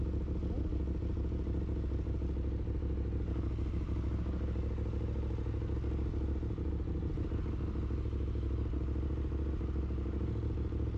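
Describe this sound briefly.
KTM 890 Duke's parallel-twin engine running steadily at low revs under slow riding.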